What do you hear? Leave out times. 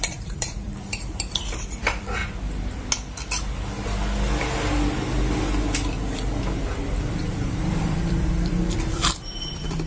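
A metal spoon clinking and scraping against a plate during eating, with many short sharp clicks over a steady low hum.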